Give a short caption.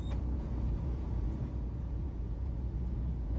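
Tractor-trailer truck's engine running steadily, heard inside the cab as a low drone.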